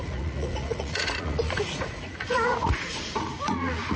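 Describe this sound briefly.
A toddler's short high-pitched babbling calls, about six of them, each rising and falling in pitch, mixed with a few sharp knocks of the phone being handled.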